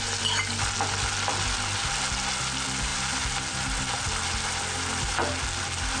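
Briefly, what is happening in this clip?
Chopped red onion sizzling as it fries in a pan while being stirred with a spatula.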